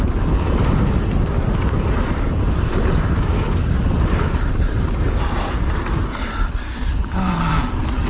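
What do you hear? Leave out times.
Mountain bike descending a rough trail at speed: steady wind rush on the microphone, with tyre noise and the bike clattering over the ground.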